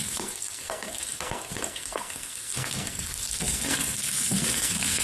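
Diced zucchini tipped from a plastic tub into a pan of frying minced meat and potatoes, the pieces landing with sharp taps over a sizzle. From about two and a half seconds in, a wooden spatula stirs the pan and the noise grows louder.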